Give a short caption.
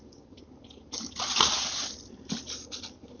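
Scratch-off lottery tickets being handled and shuffled.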